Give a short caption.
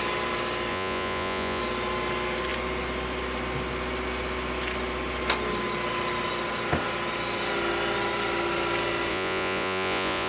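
Tracked excavator's diesel engine running steadily as it digs.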